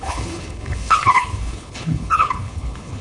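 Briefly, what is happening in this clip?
Dog whimpering: about five bursts of short, high, squeaky whimpers, several coming as quick double or triple notes that dip in pitch.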